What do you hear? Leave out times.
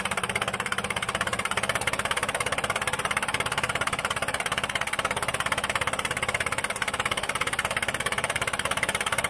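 Boat engine running steadily at constant speed.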